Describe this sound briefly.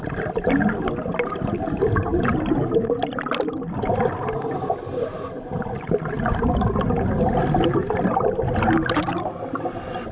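Scuba diver breathing through a regulator underwater.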